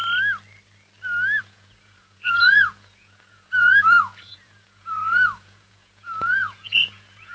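A bird calling: a short whistled note that rises and then drops sharply, repeated seven times at about one every second and a quarter, loudest in the middle of the run. A faint low steady hum runs beneath.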